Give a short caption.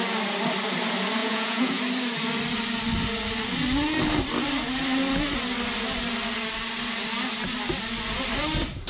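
Small quadcopter drone's propellers whirring loudly, the motor pitch wavering as it lifts off and flies.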